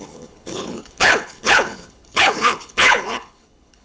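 Dachshund barking four times in quick succession, about half a second apart, with a softer, quieter call just before the first bark; play barking while the dogs tussle.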